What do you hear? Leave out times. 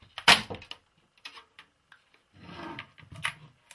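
Sheet-metal frame of an LCD panel being pried and handled.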